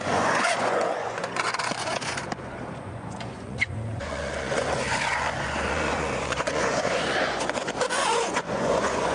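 Skateboard wheels rolling loudly on a concrete quarter pipe, with the board's trucks scraping along the metal coping at the lip. A sharp click comes about three and a half seconds in.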